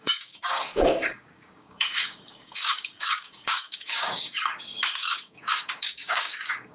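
Spatula scraping and stirring thick masala paste around a kadai in repeated strokes, about one every half second, while the paste is being fried. Sharp clinks come where the spatula knocks the pan, and there is a dull thud about half a second in.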